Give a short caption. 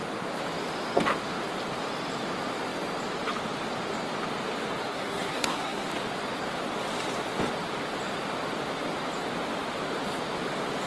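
Steady rushing outdoor background noise with scattered sharp knocks of wooden poles being handled and set in place on a pole platform.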